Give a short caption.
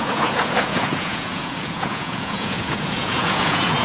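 Military transport helicopter running low overhead: a steady high turbine whine and rotor noise with a pulsing beat.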